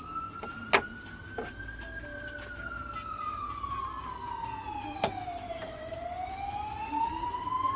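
Emergency vehicle siren wailing: one tone rises for about two and a half seconds, falls slowly over nearly four seconds, then rises again. Two sharp clicks from items handled on a workbench cut through it, the louder about half a second in and another past the middle.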